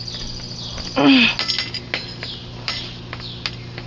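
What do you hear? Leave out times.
Scattered small clicks and taps as a kitten eats from a dish, with brief high chirps now and then.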